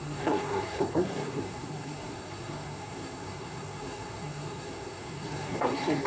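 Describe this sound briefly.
Wooden stick knocking and rubbing against the metal pan support of a gas stove burner as it is turned in the flame.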